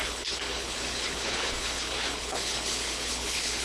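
A sharp click about half a second in, then scattered scraping that gives way near the end to a dry-erase board eraser rubbing across a whiteboard.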